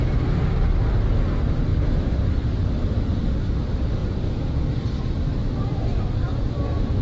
龍德公園, Daxi Dist. - small park
Small park, The plane flew through, traffic sound, birds sound